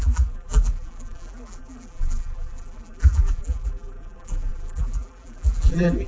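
Typing on a computer keyboard: irregular runs of keystrokes with short pauses, the keys clicking with a low thud under each press.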